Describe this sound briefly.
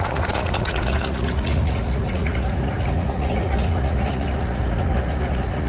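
A pot of mung bean stew (ginisang mongo) boiling.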